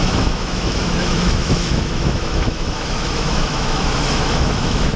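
Cabin sound of a 2011 Honda Civic Si under way on a wet track: its 2.0-litre four-cylinder engine pulling steadily beneath loud, even tyre hiss and road and wind noise.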